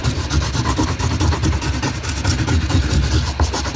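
Oil pastel being rubbed on paper, a faint, quick run of repeated scratchy strokes as a yellow stick colours in and blends an area.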